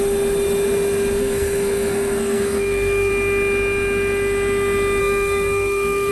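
CNC router spindle running with a steady whine while an end mill cuts an aluminium part. About two and a half seconds in, a set of higher tones and a low rumble join the whine.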